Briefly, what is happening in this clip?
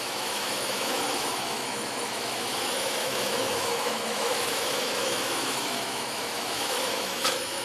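Dyson DC25 ball upright vacuum cleaner running steadily while pushed over carpet: a loud rushing hiss with a high steady whine. It has freshly replaced filters and a new hose, and runs without a hum.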